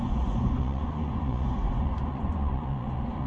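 Steady low hum and rumble inside a car's cabin, with a few faint clicks near the end.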